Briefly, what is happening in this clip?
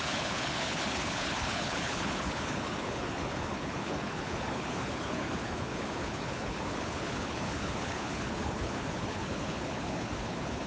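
Steady roar of wind and rushing water, with wind buffeting the microphone.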